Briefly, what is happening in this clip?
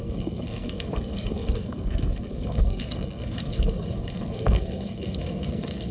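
Underwater sound picked up by a submerged camera: a steady muffled rush of water, broken by many scattered short clicks and knocks.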